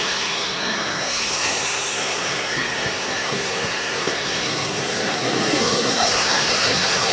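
Laser engraving machine marking a logo into a black-painted motorcycle exhaust tip: a steady electric buzz and whine whose pitch wavers and glides as the beam traces the design.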